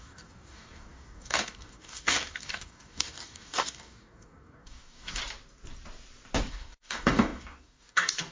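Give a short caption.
Firewood being split with an axe: a long series of sharp chops and thunks, irregularly spaced, with the wood cracking apart.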